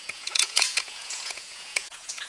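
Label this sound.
air rifle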